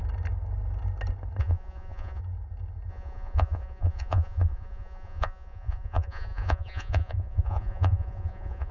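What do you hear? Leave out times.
Bicycle rolling over a wooden boardwalk: a steady, loud low rumble of wind and tyres.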